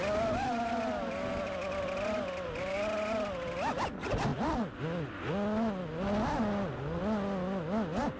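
FPV racing quadcopter's electric motors and propellers whining, the pitch rising and falling continually as the throttle changes.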